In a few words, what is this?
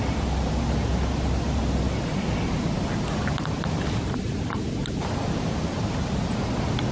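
vehicle engine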